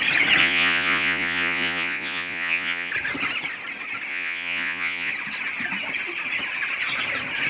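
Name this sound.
chicks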